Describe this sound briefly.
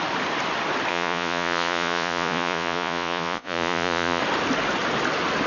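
Shallow rocky creek running fast over stones and small cascades: a steady rush of water.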